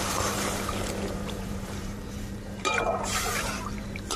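Water being added to hot fried spice paste in a metal kadai, with a steady hiss that fades slowly as the masala loosens into gravy. A metal spatula knocks against the pan about three seconds in and again near the end.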